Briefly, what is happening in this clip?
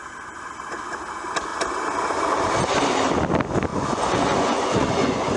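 ES2G "Lastochka" DC electric multiple unit approaching along the track and growing steadily louder.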